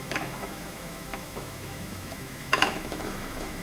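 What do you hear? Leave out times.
Small scattered clicks and taps as an M.2 SSD module is worked into its connector slot in a laptop's underside, the card and fingers knocking against the case. A few single clicks come first.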